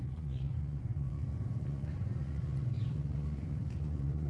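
A steady low motor hum runs at an even pitch throughout, over the soft pour of water from a plastic watering can onto potting soil.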